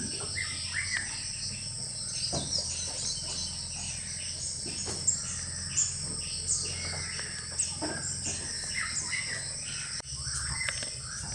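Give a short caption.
Steady high-pitched chorus of crickets or similar insects, with runs of short repeated calls and a few sharp clicks.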